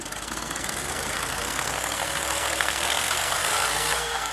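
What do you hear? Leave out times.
GMC C7000 dump truck revving in repeated pushes, its engine note rising and falling each time, as it spins its tires and rocks back and forth: it is stuck in deep snow for want of tire chains.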